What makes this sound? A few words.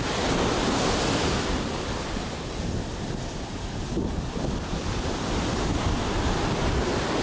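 surf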